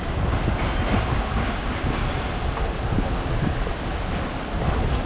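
Kyoto subway train running: a steady low rumble of wheels on rail.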